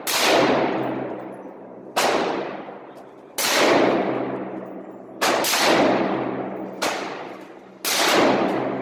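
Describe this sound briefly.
Gunshots in an indoor shooting range.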